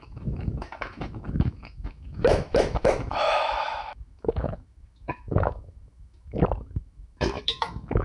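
Close-miked chewing and mouth sounds of a person eating, with three sharp clicks about two to two and a half seconds in and a short breathy exhale just after.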